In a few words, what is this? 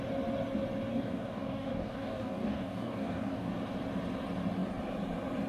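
combine harvester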